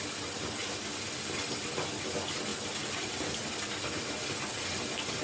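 Bathtub tap running steadily, water pouring into a filling bathtub.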